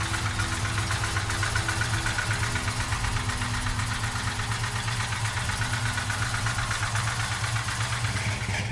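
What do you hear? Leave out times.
Dodge Charger Super Bee's big-block V8 idling with a steady, pulsing low rumble.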